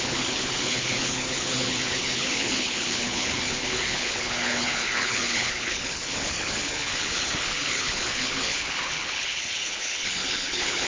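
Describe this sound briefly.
Two handheld angle grinders with abrasive cut-off discs cutting through steel decking sheet: loud, continuous grinding of disc on metal over the steady hum of the grinder motors.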